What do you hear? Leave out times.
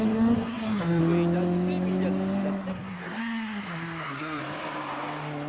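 Renault Clio III RS Group N rally car's 2.0-litre four-cylinder engine accelerating hard.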